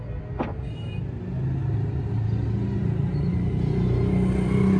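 Two sharp hammer knocks on the wooden cart's wheel fitting at the start, then a steady low engine rumble of motor traffic that grows slightly louder.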